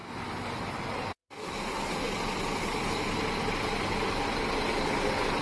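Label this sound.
bus engine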